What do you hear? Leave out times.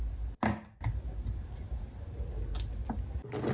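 A metal spoon scraping and tapping batter into a floured metal muffin tin.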